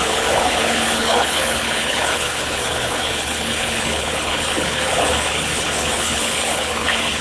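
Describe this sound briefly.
Electric MST rear-wheel-drive RC drift car circling continuously on concrete, a steady motor whine and tyre scrub as it slides sideways around the turn.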